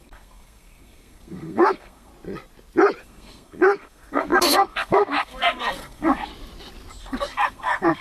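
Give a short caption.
Romanian shepherd dogs barking: a fairly quiet stretch.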